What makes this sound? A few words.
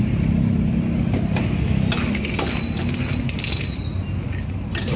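wok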